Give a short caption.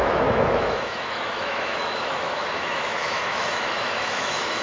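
Airliner engines running: a steady rushing noise with a faint high whine.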